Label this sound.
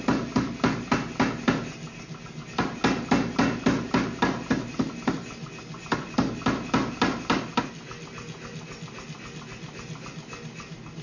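power hammer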